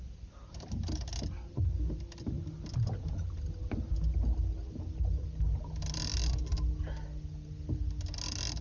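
Small boat at sea: constant low rumble with a faint steady hum, and short hissing bursts about one, six and eight seconds in.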